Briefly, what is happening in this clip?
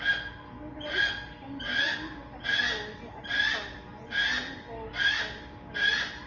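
A bird of prey calling over and over.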